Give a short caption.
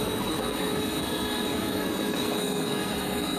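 Ride-on miniature backyard train rolling along its track: a steady rumble and clatter of wheels on the rails.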